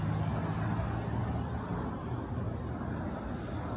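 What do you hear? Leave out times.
City road traffic passing with a steady rumble.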